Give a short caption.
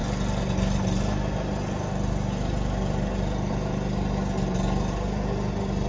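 Steady motor hum at a constant low pitch.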